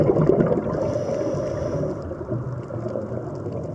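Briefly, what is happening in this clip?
Underwater ambient noise picked up by a diving camera: a muffled, low water rush with faint ticking, fading out.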